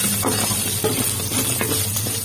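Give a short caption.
Small onions (shallots) and whole spices sizzling in hot oil in a kadai, with a wooden spatula scraping and knocking against the pan in repeated strokes as they are stirred and sautéed.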